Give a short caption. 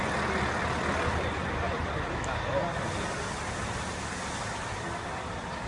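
Steady traffic and motor vehicle engine noise, with low rumbling that swells and fades as vehicles pass, and scattered voices of people nearby.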